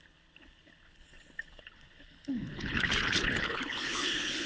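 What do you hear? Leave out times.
Scuba diver breathing through a regulator underwater.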